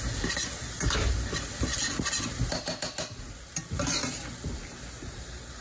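A utensil stirring and scraping scrambled eggs in a metal skillet, with some sizzling. About two and a half seconds in comes a quick run of four sharp clicks, then quieter scrapes toward the end.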